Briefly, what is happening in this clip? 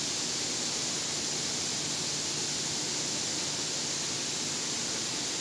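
Industrial heavy-component cleaning machine running: a loud, steady hiss like spraying water, with a low steady hum underneath.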